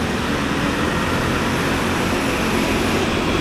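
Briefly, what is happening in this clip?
Motor scooter engine running at a steady cruise, with wind and road noise rushing over the camera microphone.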